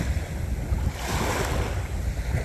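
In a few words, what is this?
ocean waves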